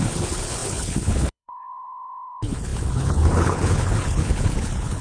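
A steady rushing of wind on the microphone. About one and a half seconds in, it cuts out abruptly and a single pure beep tone, edited into the soundtrack like a censor bleep, sounds for about a second. Then the rushing returns.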